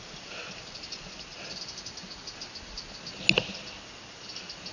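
A dirt bike stalled or stopped: no engine sound, only faint ticking and one sharp knock about three and a half seconds in.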